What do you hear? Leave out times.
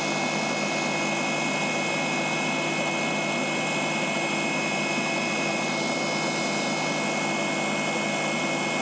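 Helicopter in steady flight heard from inside the cabin: constant engine and rotor noise with several steady whining tones layered over it.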